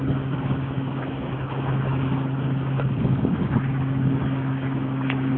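Boat engine running at a steady speed, an even low hum, over the wash of water along the hull; a short knock comes just after the start.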